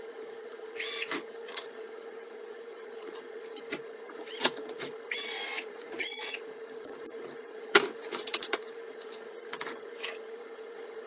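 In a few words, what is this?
cordless drill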